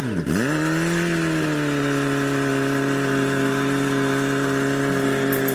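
Sport-bike engine revved in three quick blips, then held at high, steady revs while the rear tyre spins in a smoking burnout.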